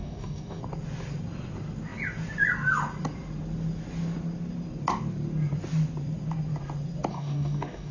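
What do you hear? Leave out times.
Light clicks and taps of small tools handling a Seiko 6309 automatic watch movement.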